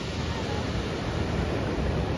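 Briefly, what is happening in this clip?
Steady rush of sea surf breaking and washing along a beach.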